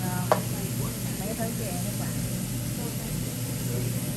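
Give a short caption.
Sliced zucchini and onions sizzling on a steel teppanyaki griddle while a metal spatula stirs them.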